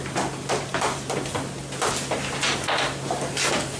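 Light, irregular taps and knocks, about two or three a second: chalk tapping on a chalkboard as the writing is finished, then shoes stepping on the classroom floor along the board.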